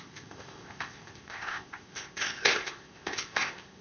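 A run of sharp knocks and clatters, the loudest about two and a half seconds in, with a quick cluster of three more near the end.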